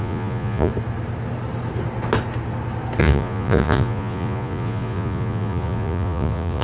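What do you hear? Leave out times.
Light metal clinks as a new roller bearing is worked down by hand into a zero-turn mower's deck spindle housing: about six sharp taps.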